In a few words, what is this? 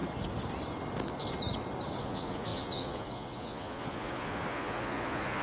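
sparrow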